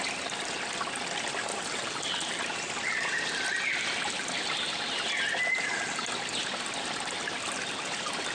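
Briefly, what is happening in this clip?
Running water trickling steadily, as of a small stream.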